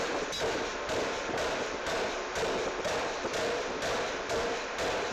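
Air forging hammer striking a glowing hot metal workpiece on its anvil die, a steady rhythm of about two heavy blows a second.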